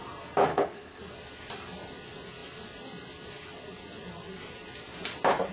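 Salt and pepper shakers handled over a bowl of ground beef mixture: two short, sharp sounds about five seconds apart, with faint background hiss between.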